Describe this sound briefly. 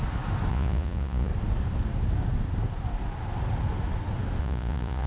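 Motorcycle engine running steadily while riding, mixed with road noise.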